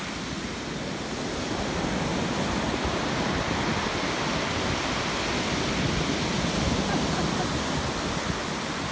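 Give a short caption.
Rough sea surf breaking on a pebble beach, waves crashing and washing in.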